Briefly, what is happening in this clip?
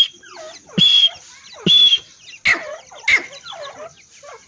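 Partridge (teetar) hen with small chicks.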